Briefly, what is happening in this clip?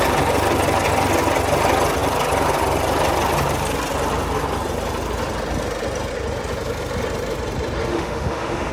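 Minneapolis-Moline Model R tractor's four-cylinder engine running as the tractor is driven slowly.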